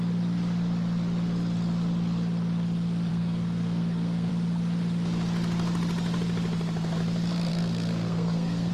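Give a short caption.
Small wooden boat's engine running at a steady speed.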